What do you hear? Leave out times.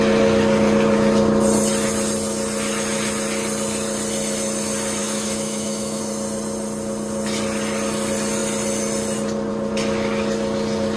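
Kitchen knife being ground on a motor-driven sharpening wheel: the machine hums steadily while the blade's grinding hiss swells and fades with each pass.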